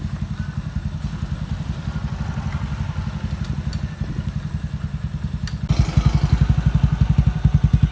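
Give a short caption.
Yamaha Sirius's single-cylinder four-stroke engine, fitted with a 54 mm piston and a performance cam, running steadily at idle with an even exhaust pulse.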